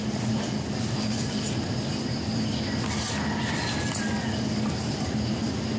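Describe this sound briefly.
Hands rubbing spice marinade into a whole raw chicken in a steel bowl: soft wet rubbing of the skin, with a few light knocks against the bowl, over a steady low hum.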